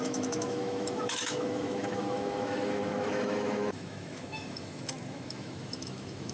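A steady hum with two sharp clicks about a second in; the hum stops abruptly about three and a half seconds in, leaving quieter background with faint scattered ticks.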